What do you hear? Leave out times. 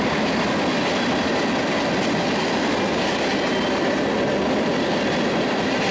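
Freight cars of a mixed freight train rolling past at steady speed, their steel wheels running on the rails with a continuous loud noise and steady high tones held over it, like a faint wheel squeal.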